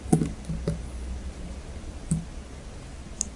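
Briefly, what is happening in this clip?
Computer keyboard keystrokes: about eight sparse, separate clicks, typing code at a slow pace.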